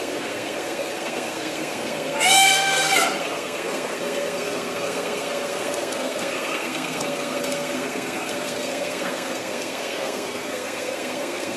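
Model train running along its track with a steady rumble, and a single horn blast from the locomotive, under a second long, about two seconds in.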